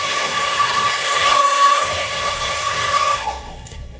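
Electric hand mixer beating chocolate batter in a glass bowl, running with a steady whine; about three and a half seconds in it is switched off and the pitch falls as the motor spins down.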